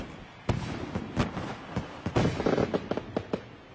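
Celebratory fireworks bangs in an irregular string of sharp reports, with a quicker cluster in the second half, then fading away near the end.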